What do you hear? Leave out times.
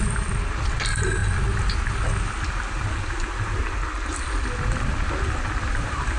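Combro, balls of grated cassava, frying in hot oil in a wok: a steady sizzling and bubbling, with scattered sharp pops and spatters as more balls are dropped into the oil.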